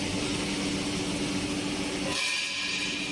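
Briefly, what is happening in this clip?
Steady industrial machinery hum with a wide hiss.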